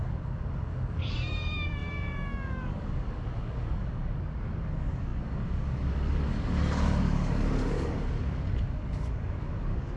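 A stray cat meows once for food, one long call that falls in pitch about a second in. Street traffic rumbles underneath and swells as a vehicle passes around six and a half seconds in.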